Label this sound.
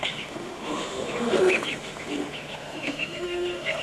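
duckling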